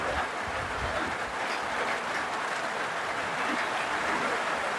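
Rain falling: a steady, even hiss with a few faint drop ticks.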